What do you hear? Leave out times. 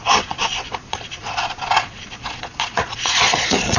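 Paper planner stickers being handled, peeled from their backing sheet and pressed onto a planner page: irregular scratchy rustles and small sharp clicks.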